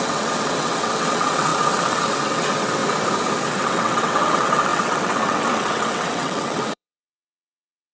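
Diesel truck engine idling steadily, heard as an even running noise with a steady high whine, cutting off suddenly about six and a half seconds in.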